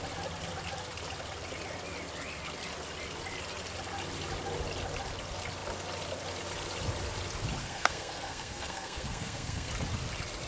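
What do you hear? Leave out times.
Water trickling steadily into a garden pond, with a few soft clicks.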